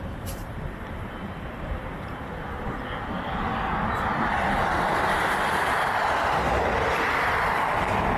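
A passing vehicle's noise, a broad rushing sound that swells from about two and a half seconds in and stays loud.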